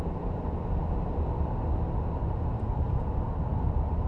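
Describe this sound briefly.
2002 Ford Thunderbird's 3.9-litre V8 and road noise heard from the driver's seat: the car eases off.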